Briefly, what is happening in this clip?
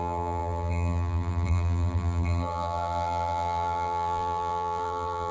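Buffalo & Pittsburgh diesel locomotives pulling a freight train, their engines rumbling steadily as they pass, while the multi-tone air horn sounds a long blast, a short one and a long one.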